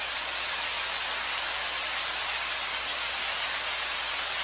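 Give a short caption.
Recorded rain on the performance soundtrack.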